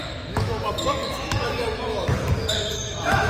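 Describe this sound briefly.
A basketball bouncing on a hardwood gym floor during a pickup game, with players' indistinct shouts and chatter, echoing in a large gym.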